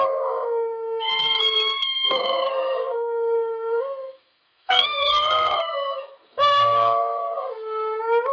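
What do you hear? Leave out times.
A husky howling.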